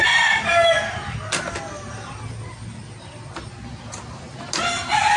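A rooster crowing twice: one crow right at the start, dropping in pitch at its end, and another starting near the end. A sharp click about one and a half seconds in.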